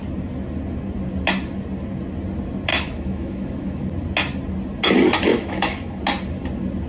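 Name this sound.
metronome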